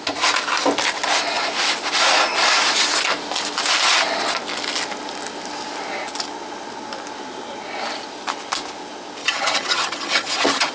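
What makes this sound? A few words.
utensils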